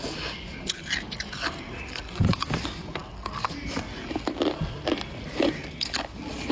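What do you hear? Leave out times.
A clear ice cube being bitten and crunched between the teeth: an irregular run of sharp cracks and crunches as the cube breaks up and is chewed.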